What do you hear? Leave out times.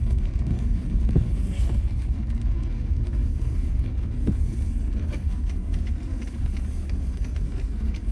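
Road and engine noise of a car driving on a wet road, heard from inside the cabin.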